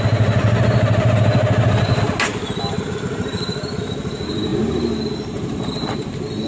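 Motorcycle and scooter engines running close by. They are loudest for about two seconds after a split-second dropout near the start, then quieter, with a sharp click about two seconds in. Crickets chirp steadily in the background.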